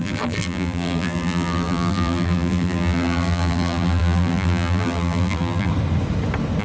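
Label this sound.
screwdriver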